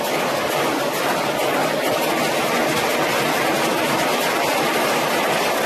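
Industrial egg washing machine running: a steady noise of machinery and water as its elevator conveyor carries eggs up from the loading tank.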